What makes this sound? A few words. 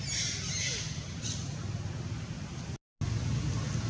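animal call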